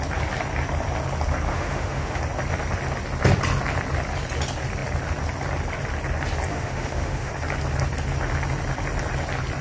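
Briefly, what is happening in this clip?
Pot of soup with greens and shrimp at a rolling boil, bubbling steadily.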